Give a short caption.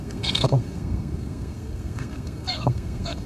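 Eurasian eagle owl chick giving short hissing begging calls at feeding time.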